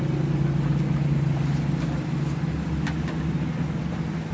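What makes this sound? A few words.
engine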